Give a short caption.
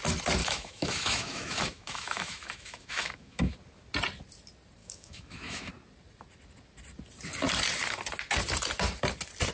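Sheets of paper rustling and sliding as they are handled and sorted on a work table.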